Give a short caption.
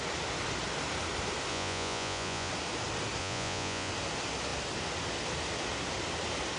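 Cupid Falls, a little waterfall spilling over rock ledges, rushing steadily as white water.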